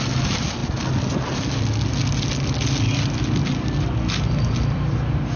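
Food crackling and sizzling on a hot grill, with many small pops that thin out near the end, over a steady low hum.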